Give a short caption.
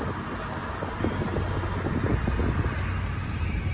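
Road noise heard inside a moving car: a steady low rumble of tyres and engine.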